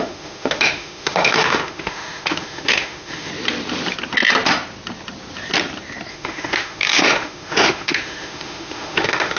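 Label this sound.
plastic toy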